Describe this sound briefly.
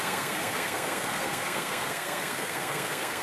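Steady rushing of running water, like a stream, slowly fading out.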